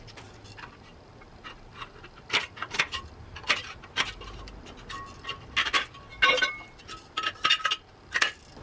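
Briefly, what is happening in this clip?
Tin snips cutting a piece of metal drywall profile, with scattered clicks and clacks of the metal and a tape measure being handled.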